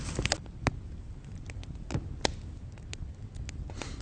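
Campfire of dry firewood crackling: irregular sharp pops, about two a second.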